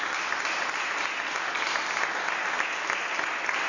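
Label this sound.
audience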